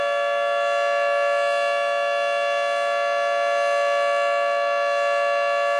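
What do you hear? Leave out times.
Federal Signal 3T22 three-tone outdoor warning siren sounding its steady Alert signal for a test: a loud, unbroken chord of several tones held at one pitch, with gentle swells in loudness.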